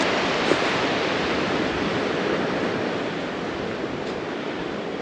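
Ocean surf breaking on a rocky shore: a steady rushing noise that eases slightly toward the end.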